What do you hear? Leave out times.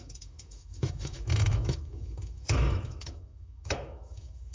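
A series of knocks, thunks and rubbing noises from hands working in and around a stainless steel fresh-water tank.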